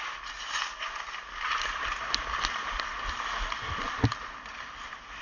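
Hockey skates scraping and gliding on ice, with a few sharp clicks of a stick on the ice and one loud knock about three and a half seconds in.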